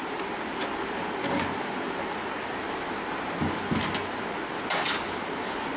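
A few sharp clicks and knocks of banana-plug patch leads being handled and plugged into the sockets of a transistor amplifier trainer board, most of them bunched together past the middle, over a steady hiss.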